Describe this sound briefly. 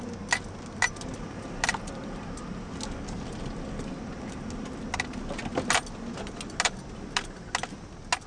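A 2002 GMC Sonoma ZR2 pickup's 4.3-litre V6 running over a rough gravel and dirt trail, heard from inside the cab. The engine note rises and eases off with the terrain. Frequent sharp knocks and rattles come from the truck jolting over bumps and loose stones.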